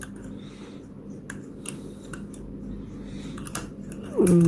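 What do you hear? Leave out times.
Plastic keycaps clicking and knocking as they are pulled off a mechanical macropad's switches with a wire keycap puller and handled. Scattered light clicks throughout.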